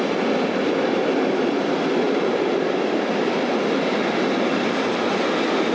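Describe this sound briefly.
Container wagons of a long intermodal freight train rolling past on an electrified main line: a steady, loud noise of steel wheels running over the rails, unbroken throughout.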